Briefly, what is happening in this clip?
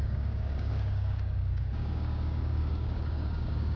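Side-by-side UTV engine running under way, a steady deep drone.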